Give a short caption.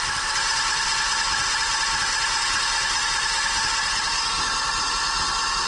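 Harbor Freight Predator 670cc V-twin engine on its first start, running steadily with a constant mechanical whine over its pulsing beat.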